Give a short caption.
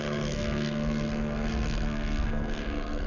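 A radio-control model airplane's engine and propeller droning at a steady pitch.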